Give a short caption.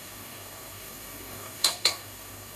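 A few sharp clinks of a spoon against a cooking pot.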